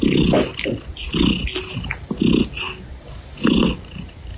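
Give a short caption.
Russian Blue cat purring.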